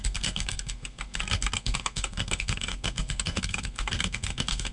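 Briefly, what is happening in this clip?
Continuous fast typing on a Koorui MK082 mechanical keyboard with Jixian Brown switches and OEM-profile black and grey keycaps: a dense stream of keystroke clacks.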